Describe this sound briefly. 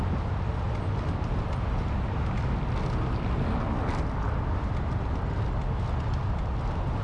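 Steady low rumble of a car driving: road and engine noise, even in level throughout.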